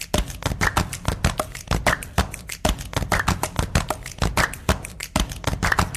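Fast, dense percussive hip-hop beat, with sharp strokes several times a second over a low bass.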